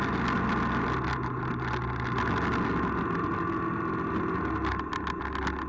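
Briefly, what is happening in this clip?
Engine of a road vehicle running while driving.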